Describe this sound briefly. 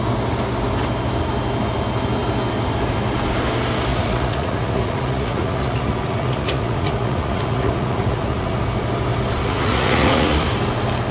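2010 Scion tC's four-cylinder engine idling steadily, a constant low hum.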